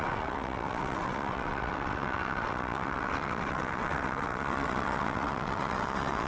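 Steady rushing noise of road traffic, swelling slightly toward the end.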